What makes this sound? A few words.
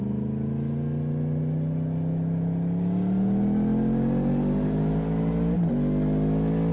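motorcycle engine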